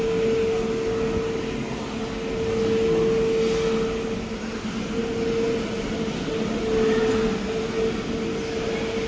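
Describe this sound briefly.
Steady hum from an Ocean Express funicular train car at the station platform, with a constant mid-pitched tone running through it.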